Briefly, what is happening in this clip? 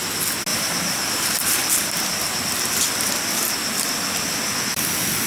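Small wood campfire of dry twigs crackling.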